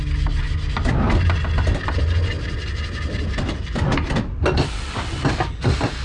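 Rubbing and scraping of a tire worked by hand on the rim of a tire changer, with several sharp knocks and clicks in the last two seconds.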